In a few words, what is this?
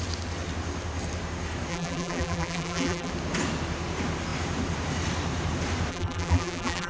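freight train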